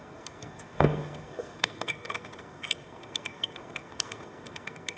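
Light metallic clicks and taps of oiled steel transmission parts being fitted and locked into place on a T56 main shaft, with one duller knock about half a second in.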